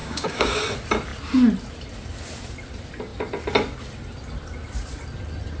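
A few light clinks and taps of cutlery and plates on a counter, most of them in the first second or so and a couple more later, over quiet room tone.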